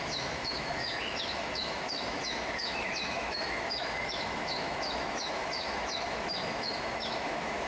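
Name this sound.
bird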